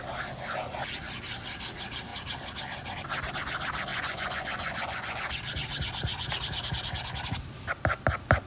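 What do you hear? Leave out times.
A stylus nib rubbing and scratching across an iPad screen in drawing strokes, faint, with stretches of longer strokes.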